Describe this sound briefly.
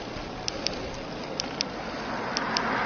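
Steady wind and road noise on a slow bicycle ride.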